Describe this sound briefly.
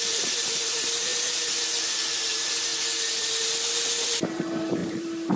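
Angle grinder with a buffing wheel running against a steel axe head cut from a motorcycle brake disc: a steady motor whine under a loud hiss.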